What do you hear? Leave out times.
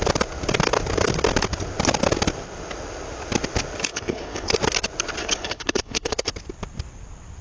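Hand tools and small metal parts clattering and clicking as they are picked up and set down on a metal-topped workbench.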